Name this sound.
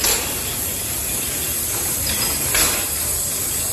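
steam engine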